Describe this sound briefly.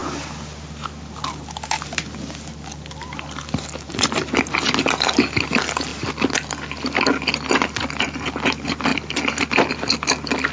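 Close-miked chewing of a rice-paper wrap filled with spicy buldak fire noodles and dipped in mayonnaise.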